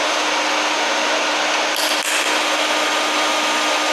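TIG welder in use on sheet metal: a steady hiss with a faint hum, and two short clicks about two seconds in.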